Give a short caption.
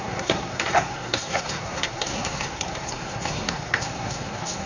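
A spoon stirring marinated chicken pieces in a plastic bowl, with irregular clicks and scrapes of the spoon against the bowl and wet squelching of the coated meat as the spice is mixed in.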